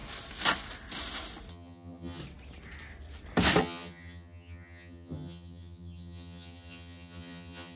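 Dry palm fronds rustling and crackling as they are crammed into an earthen pit stove, in a few quick bursts. A single loud knock comes about three and a half seconds in.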